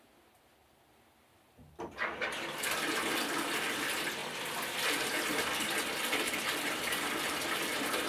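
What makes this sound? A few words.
bathtub faucet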